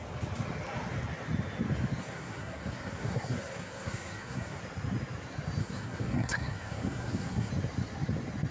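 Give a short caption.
Small moped engine running as it tows a two-wheeled cargo trailer along the road, mixed with road traffic noise and an irregular low rumble.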